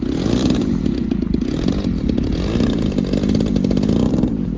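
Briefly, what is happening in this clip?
Engine of a large-scale radio-controlled Pitts Special model biplane running as it taxis, its pitch rising and falling with the throttle and slowly fading as it moves away.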